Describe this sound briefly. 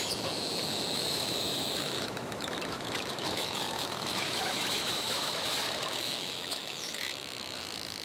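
Dolphins whistling and chirping underwater over a steady wash of water noise, with a few sharp clicks.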